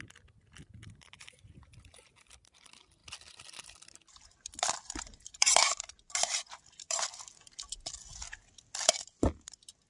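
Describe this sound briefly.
A plastic sauce pouch crinkling as it is squeezed out.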